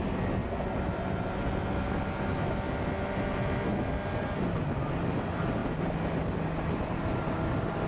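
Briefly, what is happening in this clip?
Motorcycle engine running at highway speed under heavy wind rush on the helmet microphone.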